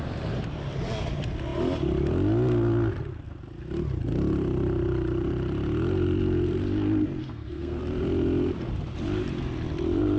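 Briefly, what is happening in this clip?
Dirt bike engine revving hard and close by, its pitch rising and falling with the throttle and dropping off briefly a few times as the rider lets off or shifts.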